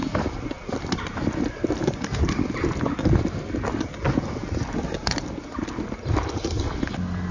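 Walking footsteps on a dirt path strewn with twigs and dead leaves, about two steps a second.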